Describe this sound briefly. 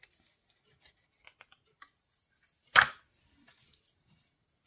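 Light rustling and small clicks from a tempered-glass screen protector and its plastic backing being handled and peeled.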